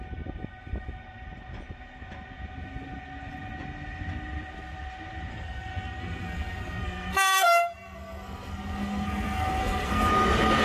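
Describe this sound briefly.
PKP Intercity EU160 electric locomotive hauling passenger coaches out of the station and past, starting with a steady whine and one slowly rising tone.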